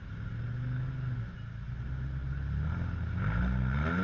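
Off-road competition buggy's engine running low and steady, then revving up hard near the end as the buggy climbs the rock step.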